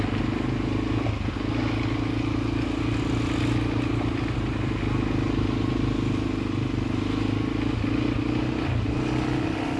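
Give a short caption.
ATV engine running steadily under way, its note holding an even pitch.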